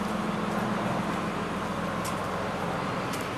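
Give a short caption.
City street ambience: a steady low hum of vehicle engines and traffic.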